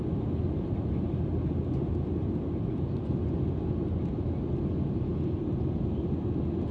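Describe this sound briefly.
Passenger jet cabin noise in flight: a steady, low rumble of engines and rushing air that does not change.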